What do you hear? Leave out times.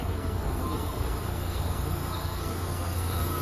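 Standing Seibu 10000 series electric train's onboard equipment running at rest.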